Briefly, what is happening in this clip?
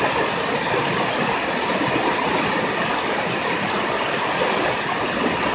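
Rain-swollen creek in flood, muddy water rushing steadily past its banks.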